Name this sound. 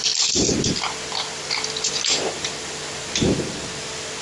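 clicks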